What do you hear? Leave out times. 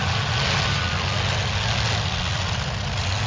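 Several demolition derby car engines running together, a loud, steady low rumble with no clear crash in between.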